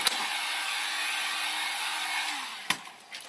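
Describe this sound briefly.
Vinyl wrap film crackling and crinkling as it is pulled and stretched over a car door.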